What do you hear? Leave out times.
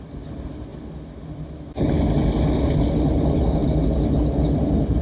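1980 Toyota Corolla DX running along a road, its engine and road noise heard from inside the cabin.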